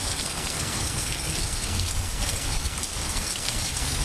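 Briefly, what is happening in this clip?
Steady rain falling on trees, grass and pavement: a dense, even hiss with an uneven low rumble underneath.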